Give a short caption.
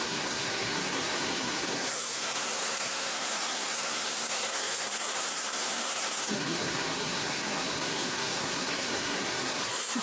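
Steady rush of a rocky stream running, its tone changing abruptly several times.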